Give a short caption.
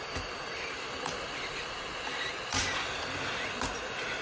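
Steady hiss of a corded hot-air heat gun working on a laptop keyboard's metal backplate, broken by three sharp clicks.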